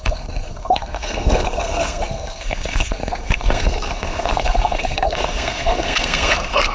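Water gurgling and sloshing around a camera held underwater, with frequent small knocks and clicks over a low rumble.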